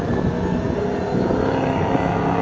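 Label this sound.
car engine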